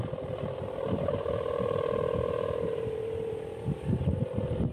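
Sendaren, the bow-and-string hummer on a kite, humming in the wind: a wavering drone that swells through the middle, fades about three and a half seconds in and comes back near the end. Wind buffets the microphone throughout.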